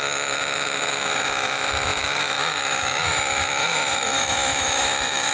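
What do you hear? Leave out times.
Steady high whine of a radio-controlled model helicopter flying.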